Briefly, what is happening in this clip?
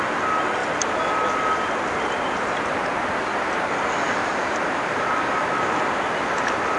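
Steady hum of construction machinery and traffic.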